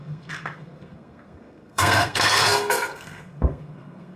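Metal cooking vessels clattering and clanging for about a second, with a ringing note, as pots are moved about. A light clink comes before it and a short dull knock after it.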